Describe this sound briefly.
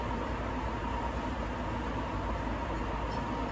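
Sapporo Municipal Subway Tozai Line rubber-tyred train running between stations, heard inside the car.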